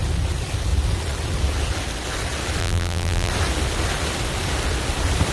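Steady rushing wind with a low, fluctuating rumble, buffeting a tent.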